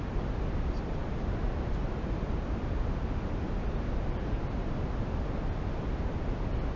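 Steady deep rushing noise, heaviest in the low end and even in level throughout: the masking noise bed of a subliminal audio track.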